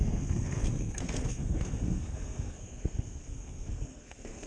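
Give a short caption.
Mountain bike rolling fast over bare sandstone slickrock: a heavy rumble of tyres and wind buffeting the camera microphone, with scattered knocks and rattles from the bike.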